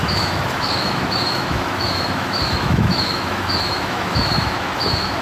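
A steady series of short high-pitched chirps, a little under two a second, over a constant hiss, with a few soft knocks as the plastic air filter box is handled and wiped with a cloth.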